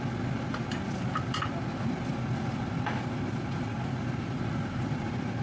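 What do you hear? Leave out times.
Steady hum of a kitchen range hood fan over chopped garlic sizzling in oil in a frying pan, with a few sharp clinks of a utensil against the pan.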